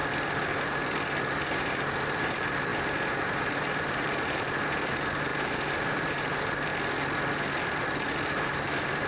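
Steady mechanical running noise with hiss, a constant high whine and a low hum, unchanging throughout. This is the noise of transferring and playing back a silent 8mm home movie, which has no sound of its own.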